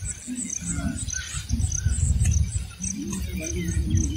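Countryside ambience: short high chirps from birds or insects repeat evenly, about four a second, over a low uneven rumble.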